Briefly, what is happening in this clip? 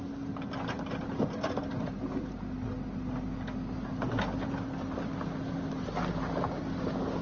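JCB backhoe loader's diesel engine running steadily while the backhoe bucket digs in a rocky riverbed.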